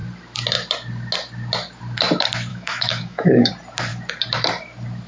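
A scattered run of about twenty light, sharp clicks and taps at irregular intervals, close by: hands handling hardware while working on an open computer.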